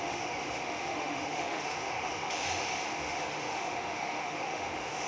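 Steady street traffic noise with an engine running, an even hum.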